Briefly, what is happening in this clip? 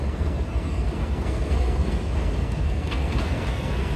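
R68A New York City subway train running in on curved elevated track and passing close by.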